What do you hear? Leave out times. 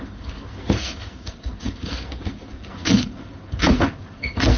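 Kitchen knife chopping through a Japanese long green onion (negi) onto a plastic cutting board.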